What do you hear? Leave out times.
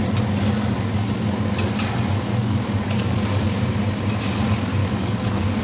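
Metal spatula scraping and clinking against a metal kadai as fried chicken pakoras are stirred into chilli chicken sauce, many short knocks over a steady low hum.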